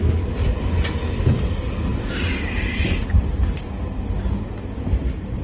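Low steady rumble of a train on a nearby track, with a brief high squeal about two seconds in and a few sharp knocks on metal.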